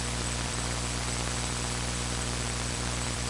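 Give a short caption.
Steady electrical mains hum and hiss with a thin high whine.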